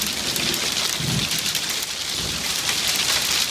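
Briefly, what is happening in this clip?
A hailstorm: heavy rain with small hailstones pelting a wooden deck and the objects and roof around it. It makes a dense, steady hiss full of tiny sharp ticks.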